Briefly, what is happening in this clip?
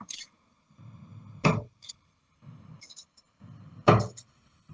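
Steel-tip darts striking a Winmau Blade 5 bristle dartboard.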